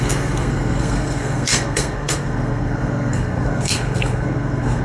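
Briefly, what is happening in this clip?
Eggs being cracked by hand over a plastic measuring jug: a few short, sharp eggshell cracks.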